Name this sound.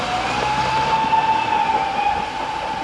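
train whistle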